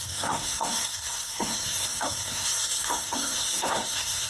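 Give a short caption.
Vegetables sizzling as they are stir-fried in a kadai over a high gas flame.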